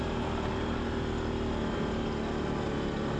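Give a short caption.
Off-road vehicle's engine running steadily while driving over a stony gravel track, with rough road noise mixed in.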